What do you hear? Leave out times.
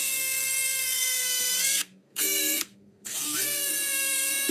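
Cordless drill drilling a small hole into a fuel tank.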